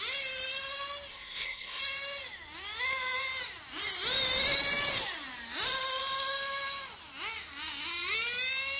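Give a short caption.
Kyosho FW-05RR nitro touring car's small glow engine revving hard, a high-pitched whine that climbs on each burst of throttle and drops away when the throttle is lifted, over and over.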